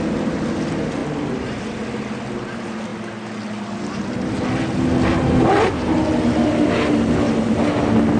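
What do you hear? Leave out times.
Outboard motors of a center-console powerboat running at speed, with the rush of water and spray from its wake.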